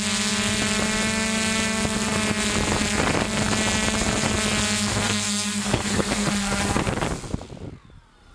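Hexacopter's six electric motors and propellers (DJI E310 propulsion) running with a steady low hum and a higher whine as it flies low and sets down. About three-quarters of the way through, the motors cut out and spin down with a faint falling whine.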